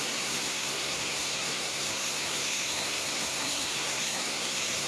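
Steady, even hiss of noise with no rhythm or change in level.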